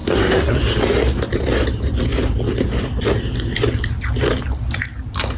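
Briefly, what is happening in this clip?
Powdery frozen ice chunks being bitten and chewed close to the microphone: dense, irregular crunching.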